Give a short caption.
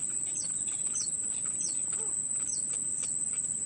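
Short high chirps and squeaks from bittern chicks begging at the nest, thicker in a few short spells, over a steady high-pitched whine.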